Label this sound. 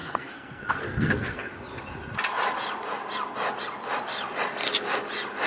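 voices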